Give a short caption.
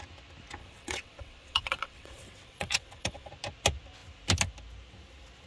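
Metal clicks and rattles of a socket on a long extension working 7 mm mounting bolts loose behind a car head unit.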